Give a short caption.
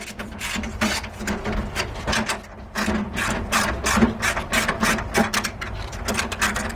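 Network cable being pulled by hand through a metal server cabinet.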